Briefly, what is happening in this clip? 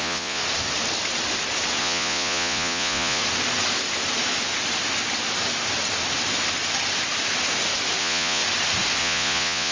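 Heavy rain from a severe thunderstorm pouring steadily onto a paved driveway and yard, a dense, even hiss with no break.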